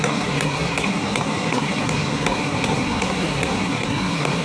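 An engine idling steadily, with a light, regular ticking over its hum.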